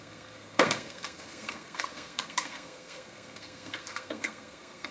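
Small plastic clicks and taps as a clip-in connector inside an open Asus X540L laptop is pried at with a small screwdriver and fingers. One sharp click comes about half a second in, followed by scattered lighter ticks.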